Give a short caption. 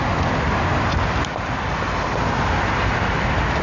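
Steady low rumbling background noise with a few light clicks scattered through it.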